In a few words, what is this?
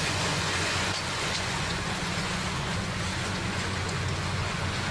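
machinery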